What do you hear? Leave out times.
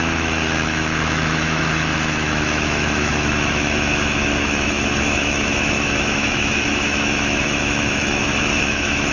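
Gyrocopter in flight, its Subaru EA-81 flat-four engine driving a pusher propeller through an NSI gearbox, running steadily under a rush of airflow.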